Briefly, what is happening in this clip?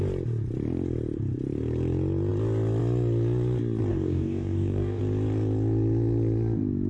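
SSR 125 pit bike's single-cylinder four-stroke engine under way, its pitch rising and falling over and over as the rider works the throttle and shifts.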